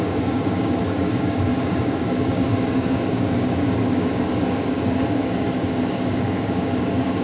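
Steady mechanical hum with an even hiss, from a running machine such as a fan motor.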